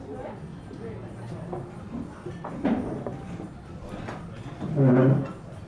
very busy restaurant on Sunday morning. hectic manager wrestling his way through the hungry crowd with the plates, apologizing for not making enough of coffee.
Berlin, Germany, December 2012